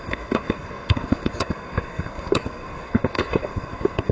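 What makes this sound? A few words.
keyboard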